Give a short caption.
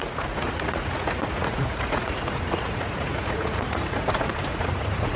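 Steady rain falling on broad leaves: a constant patter with sharp individual drop hits scattered throughout.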